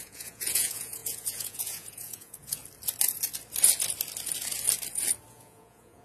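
Packaging crinkling and tearing as a piece of jewelry is unwrapped: an irregular run of crackles and rips that stops about five seconds in.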